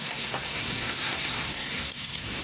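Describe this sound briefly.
Chopped tomato, onion and green chilli sizzling in oil on a large flat griddle (tawa), with a spatula scraping and clicking against the griddle now and then.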